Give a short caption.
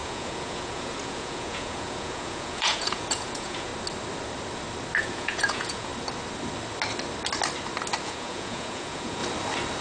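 Scattered small plastic clicks and taps as a battery-powered mini pocket massager's twist cap is turned and its white plastic casing is pulled apart and fitted back together around the battery.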